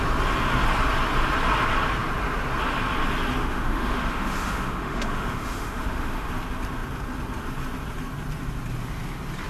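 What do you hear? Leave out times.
Car driving slowly through town streets, its engine and tyre noise heard from inside the cabin.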